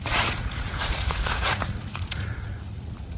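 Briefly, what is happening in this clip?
Footsteps crunching through dry leaf litter.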